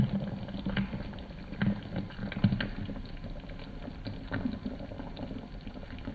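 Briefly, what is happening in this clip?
Frothy bullet coffee pouring faintly in a thin steady stream into a glass mug, pattering into the foam.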